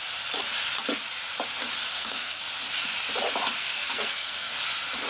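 Thick shrimp-paste mixture sizzling in a metal wok while a spatula stirs it, scraping across the pan about twice a second over a steady frying hiss.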